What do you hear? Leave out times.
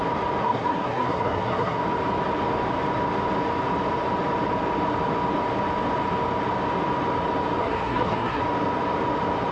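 An 80-year-old Axelson heavy-duty gear-head engine lathe running steadily under power with a constant high whine, turning a 3/8-inch O1 drill-rod workpiece against a carbide tool backed by a follow rest.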